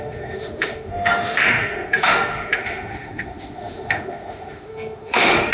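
Hard billiard balls clacking: two loud sharp clicks about half a second apart near the end, ringing in the hall, after a few fainter knocks.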